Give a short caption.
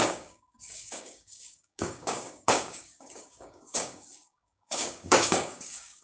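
Sabre sparring with homemade padded sabres: quick, irregular scuffs and stamps of shoes on a stone-tiled floor mixed with taps of the padded blades meeting, about a dozen sharp sounds.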